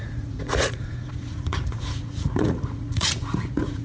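Kitchen knife cutting pineapple on a plastic cutting board: a handful of separate knocks and scrapes, the loudest about two and a half and three and a quarter seconds in, with a quick run of smaller taps near the end.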